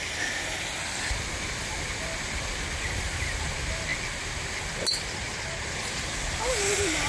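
A golf driver striking a ball off the tee once, about four and a half seconds in: a single short, sharp click of club face on ball, over a low rumble of wind on the microphone.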